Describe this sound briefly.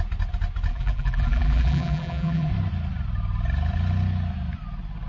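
DeLorean DMC-12's V6 engine, freshly started, running at the exhaust with a clattery idle.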